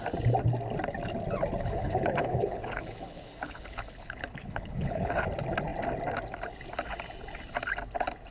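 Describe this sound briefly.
Scuba diver breathing through a regulator underwater.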